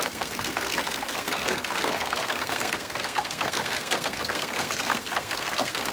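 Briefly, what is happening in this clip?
Hailstorm: hailstones pelting a wooden deck and the ground in a dense, steady clatter of countless small hits.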